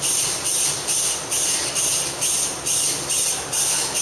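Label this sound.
robot motor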